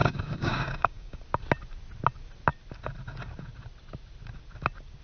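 Footsteps on a gravel path, irregular sharp steps about two a second, over a steady low rumble.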